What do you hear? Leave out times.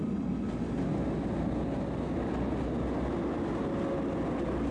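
Passenger trains moving through a station: a steady rumble of wheels on rails.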